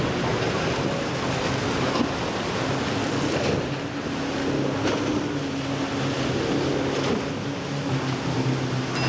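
Twin Yamaha 150 outboard motors on a World Cat 25-foot catamaran running steadily under power through rough inlet chop, a low engine drone over the rush of breaking waves and spray. Wind buffets the microphone.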